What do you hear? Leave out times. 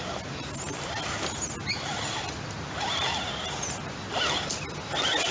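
Electric motors and gear drives of radio-controlled scale crawler trucks whining in short bursts as the throttle is worked while crawling, the pitch rising and falling with each push.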